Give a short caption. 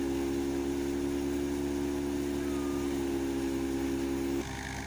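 Tractor-driven wheat thresher running steadily under load: a constant engine drone with the whir of the threshing drum and fan.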